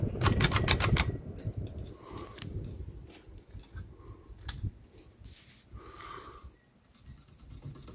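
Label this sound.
ceiling fan light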